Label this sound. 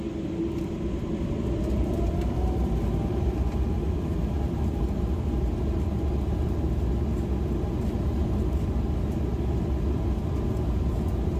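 jet airliner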